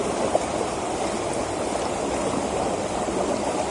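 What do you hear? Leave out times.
Fast water rushing steadily along a narrow concrete-lined irrigation ditch.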